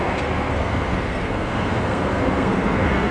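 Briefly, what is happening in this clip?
Boeing 767 twin jet engines at takeoff power as the airliner rolls down the runway and rotates.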